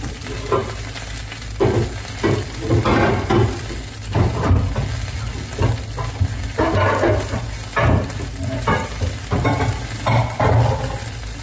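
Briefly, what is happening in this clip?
Mahi-mahi fillets sizzling as they pan-sear in a frying pan, under repeated sharp clinks and knocks of cookware as a glass baking dish and metal tongs are handled.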